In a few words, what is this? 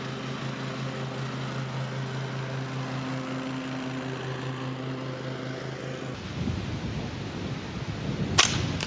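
lawn mower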